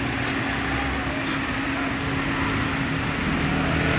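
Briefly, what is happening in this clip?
Road traffic: vehicle engines running and passing.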